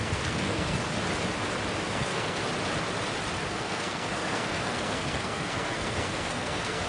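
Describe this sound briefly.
Heavy downpour: rain falling hard and steadily.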